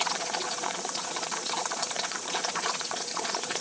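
A 10 L copper alembic at the boil: a steady, dense crackle of bubbling water.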